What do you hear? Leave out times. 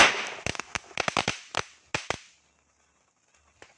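A chain of firecrackers (mercon) going off along a burning fuse line.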